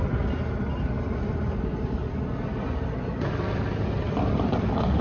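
Car engines running in the street, a steady low rumble that grows louder, with a steady engine note, in the last second or so.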